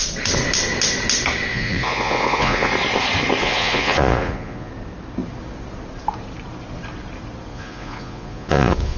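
A stovetop moka pot brewing on a gas burner: quick clicks, then a hissing sputter for a couple of seconds. After that, a faint stretch while the coffee is poured into a cup, and a sharp thunk near the end.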